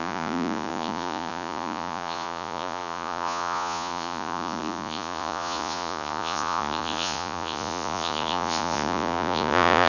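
Steady highway traffic noise, with short bird chirps now and then.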